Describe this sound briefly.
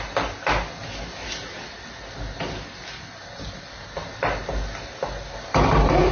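Light knocks and clatter of cookware on a gas stove: a wooden spoon stirring in a frying pan and pans shifted on the grates.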